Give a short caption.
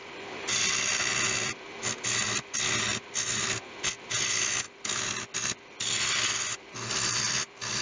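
A wood lathe hums steadily while a hollowing tool cuts inside a soft, loose wood blank, rough-turning it for drying.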